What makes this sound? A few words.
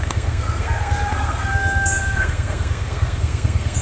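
animal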